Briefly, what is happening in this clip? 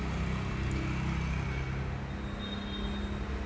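Background road traffic: a steady low rumble of engines.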